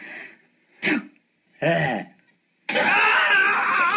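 A person coughing: two short, harsh coughs about a second apart. About three seconds in, a loud, drawn-out vocal sound with a wavering pitch begins.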